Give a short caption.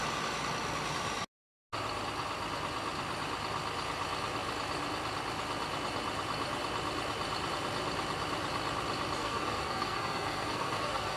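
Manitou telehandler's diesel engine running steadily.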